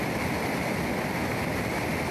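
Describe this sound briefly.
River water pouring over a small rock cascade: a loud, steady rush of whitewater close by.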